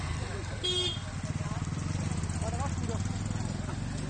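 A motorcycle engine running steadily at idle, with a brief horn toot about a second in.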